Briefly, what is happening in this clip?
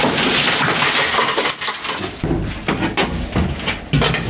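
Wooden interior panelling being pried off and handled in a small enclosed compartment: irregular creaking, scraping and knocking of wood, with a few sharp knocks.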